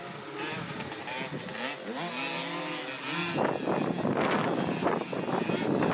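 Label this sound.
dirt bike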